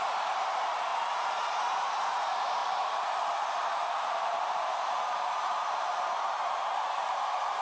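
A large congregation shouting together at full voice: a loud, unbroken wall of many voices with no single voice standing out.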